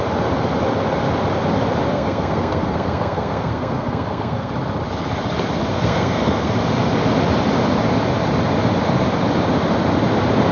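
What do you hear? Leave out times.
Sea surf washing on the shore, swelling and easing gently, with some wind on the microphone.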